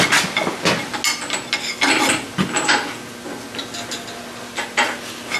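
Irregular metal clicks and knocks from hands and tools working the rod and gland end of a Caterpillar 225 excavator's boom hydraulic cylinder, with a few sharper ringing clinks near the end. A faint steady hum runs underneath.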